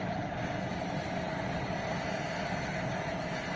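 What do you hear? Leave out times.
High-pressure propane burner under a large boil pot running steadily, with a constant rushing noise and a low rumble, heating the water toward a boil.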